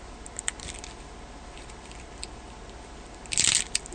Bone Being cracked
Sound of bone being crushed (not actual bone, just hard taco shells.)